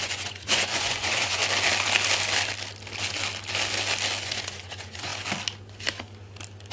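Thin clear plastic bag crinkling as hands work a pair of sunglasses out of it. It is loudest over the first three seconds, then goes on as quieter rustles and small clicks.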